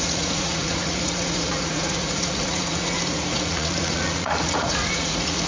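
Minced garlic frying in hot oil in a pan, a steady sizzle as it is stirred. Near the end a stirring utensil knocks sharply once against the pan, then a couple of times more lightly.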